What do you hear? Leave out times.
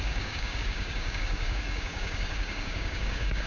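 Suzuki TU250X's 250 cc single-cylinder engine and exhaust running under way, with the throttle opened and closed.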